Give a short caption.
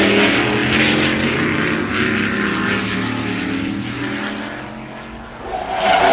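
Recording of motor vehicles passing, their engine notes rising and falling in pitch and overlapping one another.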